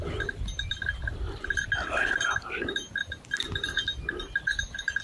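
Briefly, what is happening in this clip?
Small bells jingling in quick, irregular runs of a clear ringing tone.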